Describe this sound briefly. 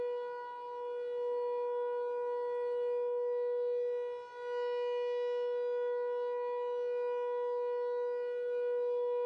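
American Signal Tempest T-128 rotating mechanical siren sounding its steady Alert signal. It holds one unchanging pitch while the loudness swells and fades as the horn head turns.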